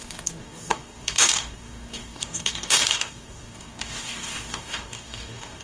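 Plastic vacuum-bag film and the plastic sealing rods being handled: small clicks, then two sharp crackling snaps about a second and a half apart, with soft plastic rustling in between.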